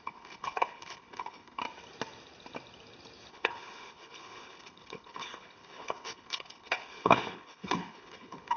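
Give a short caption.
A screwdriver prying and scraping at a plastic lamp base as it is handled, giving scattered clicks, scrapes and knocks.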